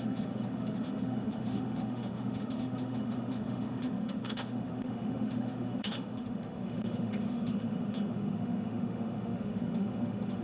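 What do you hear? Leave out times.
Steady low hum that does not change, under scattered light clicks and taps of small metal parts and hand tools being handled while screws and rod fittings are fastened to an aluminium frame.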